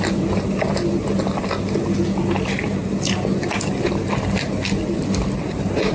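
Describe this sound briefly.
Close-miked chewing of a mouthful of chicken biryani.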